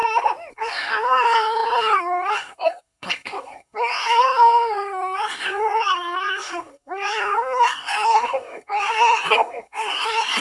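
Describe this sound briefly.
Baby crying: a long run of short, wavering cries, one after another, with brief breaths between.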